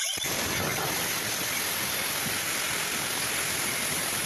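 Angle grinder with a cut-off disc grinding through the protruding end of a metal bolt, starting abruptly just after the beginning and then running steadily.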